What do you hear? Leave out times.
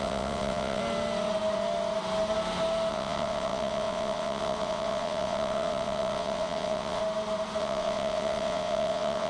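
Diatone 225 FPV racing drone's motors and propellers whining steadily, heard from on board. The pitch of the motors drifts apart and back together as it manoeuvres, over a low rush of wind.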